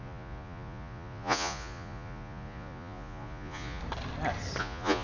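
A golf club strikes a ball off the tee: one sharp, loud crack about one and a half seconds in. A few scattered sharp clicks follow near the end.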